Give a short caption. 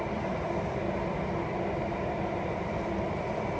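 Alstom Metropolis C830C metro train running through a tunnel, heard from inside the car: a steady rumble of wheels and running gear with a steady hum of several held tones from the traction equipment.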